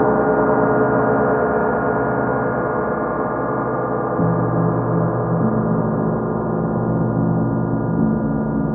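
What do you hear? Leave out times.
Large Paiste gongs played continuously with soft mallets.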